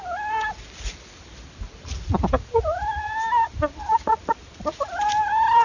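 Hens making drawn-out, content trilling calls (three long ones, near the start, middle and end) with a run of short clucks in between while feeding. A brief low thumping sounds about a third of the way in.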